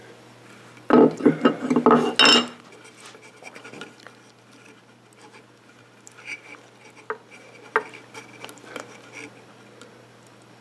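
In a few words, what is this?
chisel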